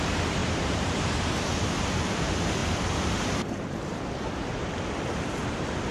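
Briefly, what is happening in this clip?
Whitewater rapids rushing loudly, a dense, steady wash of turbulent water.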